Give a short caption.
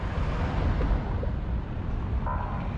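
Road vehicle noise: a steady low rumble under an even hiss.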